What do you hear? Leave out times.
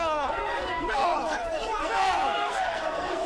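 Overlapping voices of a crowd of men talking and shouting at once.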